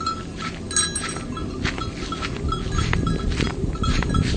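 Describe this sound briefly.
Sheep on an alpine pasture bleating, with repeated bell-like clinks.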